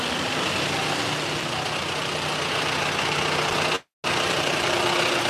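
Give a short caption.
Diesel tractor engines running steadily as tractors drive past at close range.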